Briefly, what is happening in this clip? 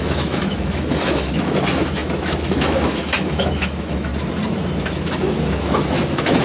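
Off-road tow truck driving slowly over a rough dirt trail, heard from inside the cab.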